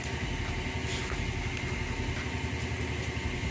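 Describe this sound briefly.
Steady mechanical hum that does not change in level.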